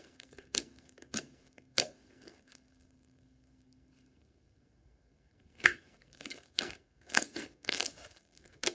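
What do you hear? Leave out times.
Thick glossy slime being stretched, squeezed and pressed by hand, giving sticky crackling and popping in clusters, with a few short pauses between handlings.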